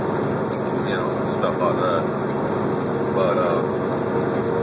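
Steady engine and road noise inside the cab of a moving semi truck, with a couple of brief snatches of a man's voice about one and three seconds in.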